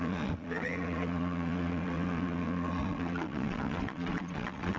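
Fishing boat's engine running at a steady pitch, over the wash of water and wind.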